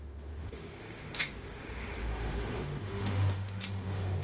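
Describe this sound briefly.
Hand tools and small steel parts clicking and clinking against the aluminium crankcase of a Kawasaki Ninja RR two-stroke engine as it is dismantled.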